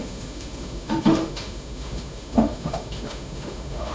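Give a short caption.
Liver and onions frying in a pan with a steady sizzle.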